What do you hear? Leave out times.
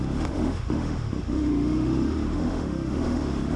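Enduro motorcycle engine running under changing throttle on a rocky forest trail, with short knocks from the bike over rocks and roots.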